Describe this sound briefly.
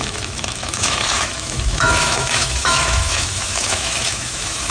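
Ground meat frying in a pan.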